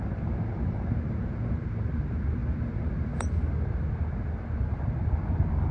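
Golf driver striking a ball off the tee: one sharp click about three seconds in, over a steady low rumble.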